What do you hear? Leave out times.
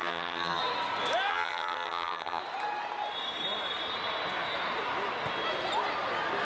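Volleyball match in a large sports hall: a constant hubbub of many players' and spectators' voices, with the thumps of the ball being hit and landing.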